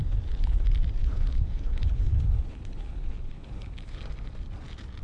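Wind rumbling on the microphone of a camera riding on a bicycle, with faint crackles and ticks from the tyres on a wet, gritty road; the rumble eases about halfway through.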